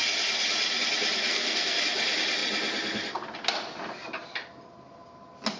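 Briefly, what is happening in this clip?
A large drill bit boring deeper into a green-wood birdhouse blank turning on a lathe.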